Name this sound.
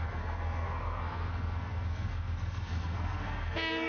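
train horn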